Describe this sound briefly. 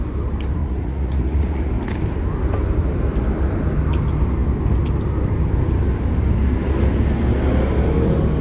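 Road traffic on a city street.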